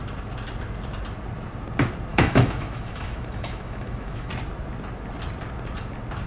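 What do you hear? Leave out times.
Light scratching and tapping from colouring on paper at a desk, over a steady low hum.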